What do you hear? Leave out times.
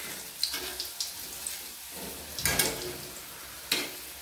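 Chicken pakoras in batter deep-frying in hot oil in an aluminium kadai, a steady sizzle.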